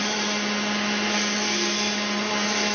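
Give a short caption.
MIG/MAG welding arc running steadily on a pipe-to-flange joint, a crackling sizzle that dips briefly now and then, over a steady mechanical hum.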